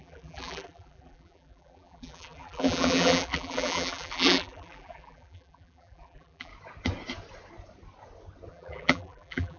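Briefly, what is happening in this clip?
Hand-carving a woodblock with a small chisel: scattered light clicks and scrapes of the blade working the wood.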